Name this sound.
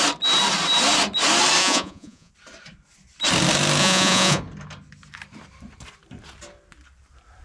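cordless drill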